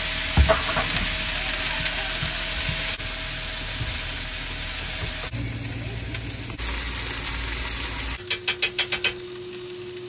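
Breakfast food sizzling and frying in a pan, with a steady hiss for the first half. After a few cuts there is a quick run of about seven clicks, then a steady hum with a held tone near the end.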